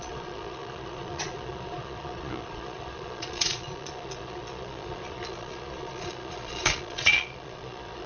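Bench torch flame running with a steady roar, with four sharp clinks of glass and tools spread through it, the loudest near three and a half and six and a half seconds in.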